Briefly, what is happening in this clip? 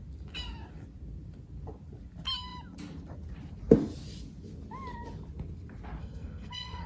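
Kitten meowing.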